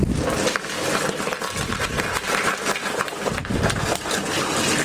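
Cold water pouring into the steel bowl of a bakery dough mixer full of flour, against a steady noise of bakery machinery.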